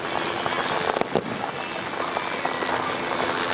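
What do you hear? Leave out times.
Fireworks bursting at a distance: a continuous rumble and crackle of shells.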